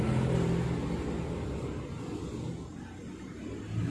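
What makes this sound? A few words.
vehicle engine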